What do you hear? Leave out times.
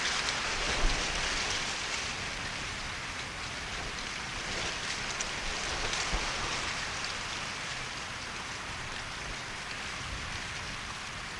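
Steady rain-like pattering hiss.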